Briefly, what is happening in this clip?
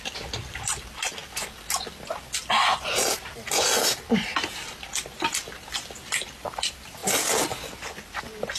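A person slurping noodles from a bowl of spicy broth, in a series of noisy slurps at irregular intervals, with mouth and chewing sounds between them.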